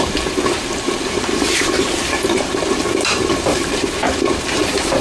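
A red silicone spatula stirs a thick cream sauce with shrimp and sausage in a cast-iron skillet. The stirring sounds wet and steady, with scattered short scrapes and taps against the pan.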